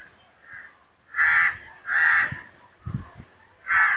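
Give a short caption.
A crow cawing repeatedly, about ten caws in short runs of two or three, with a few brief low thumps in the later part.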